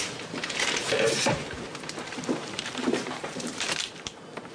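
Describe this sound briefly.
Kitchen handling sounds.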